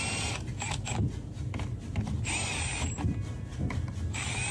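Milwaukee cordless driver running in three short bursts of under a second each, spinning bolts down into an automatic transmission valve body, with a high whine in each run. A few sharp clicks come between the runs.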